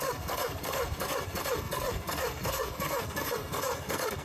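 Electric starter cranking a Yamaha 150 four-stroke, four-cylinder outboard with its spark plugs removed for a compression test: an even, rhythmic churning at about four pulses a second, each with a short falling whine. The engine does not fire, and the cranking stops near the end.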